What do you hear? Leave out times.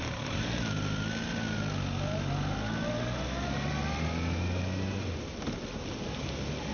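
Motorcycle engine running steadily at low road speed, with wind and tyre hiss on a wet road.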